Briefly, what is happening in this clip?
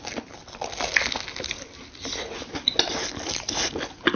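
Close-miked chewing and crunchy bites of deep-fried Korean hot dogs, with many small crackles and wet mouth sounds.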